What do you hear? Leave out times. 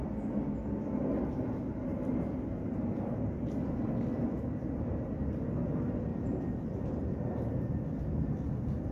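Steady rain in woodland, recorded on a phone, heard as an unbroken noise dominated by a low rumble.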